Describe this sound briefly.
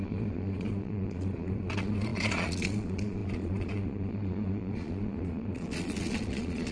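Skewers and foil-lined serving plates being handled.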